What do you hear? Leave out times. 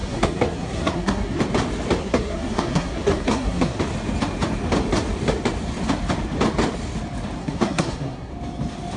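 Sotetsu electric commuter train passing close by.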